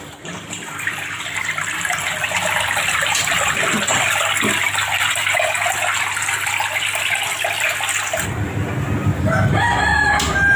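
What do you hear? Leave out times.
Waste water from a Polytron Zeromatic top-loading washing machine's drain rushing out across the floor and into a gutter as the machine drains in its wash cycle.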